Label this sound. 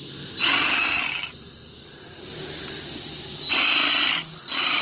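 reciprocating saw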